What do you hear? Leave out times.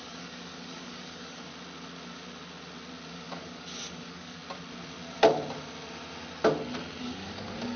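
Volvo FH12-460 truck's 12-litre straight-six diesel running steadily as the truck drives slowly.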